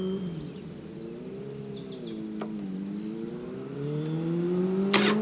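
Motorcycle engine running and being revved: its pitch dips and then climbs steadily, growing louder, with birds chirping briefly. A loud burst of noise breaks in just before the end.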